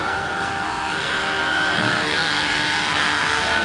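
Steady electric buzzing hum of a small motor.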